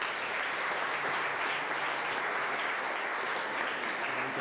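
Audience applauding, steady clapping that is cut off abruptly at the end.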